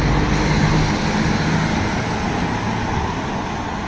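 A vehicle driving past on the street, its low engine hum fading after about two seconds, over steady outdoor traffic noise.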